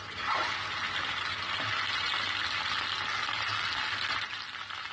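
Raw chicken drumsticks sizzling and crackling in hot oil in a stainless steel pan, the water from the meat spitting as it boils off. There is a sharper, louder spit about half a second in.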